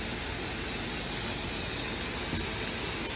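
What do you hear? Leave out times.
Steady hiss of rushing air from compressed-air blow-gun cleaning, with a Ruwac DS 6 industrial dust extractor sucking through its hose.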